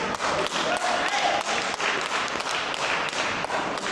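Spectators in a sports hall clapping in a loose rhythm, about three sharp claps a second, over a murmur of crowd voices.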